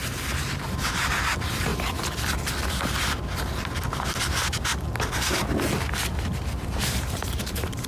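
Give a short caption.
Paper rustling and sliding as the pages of a handmade junk journal are handled, with tucked cards pulled out and pressed back. Small clicks and taps are scattered through it.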